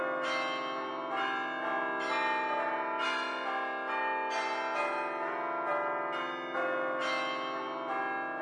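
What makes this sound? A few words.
church bell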